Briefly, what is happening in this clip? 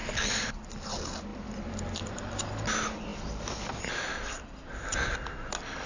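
Adhesive tape being pulled off a roll and torn in a few short rips, with paper rustling and small handling clicks close to the microphone.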